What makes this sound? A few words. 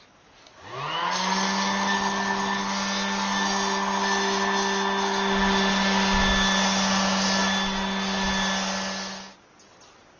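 motor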